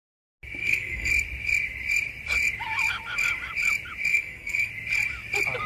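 Cricket chirping in a steady, even rhythm of about two to three high chirps a second, starting abruptly about half a second in after a dead-silent gap.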